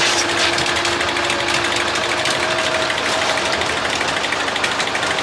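Fishing boat's engine running steadily, with a faint steady hum that steps up in pitch about two and a half seconds in.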